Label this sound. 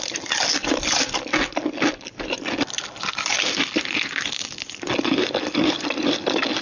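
crunchy food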